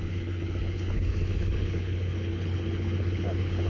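John Deere 6150R tractor's six-cylinder diesel engine running steadily under load as it pulls a spring-tine cultivator through the field.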